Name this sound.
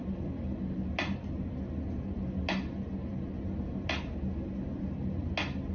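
metronome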